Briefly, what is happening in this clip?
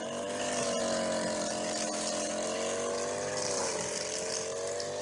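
Engine of a nylon-line string trimmer running while cutting grass, its pitch wavering up and down over and over as the load changes.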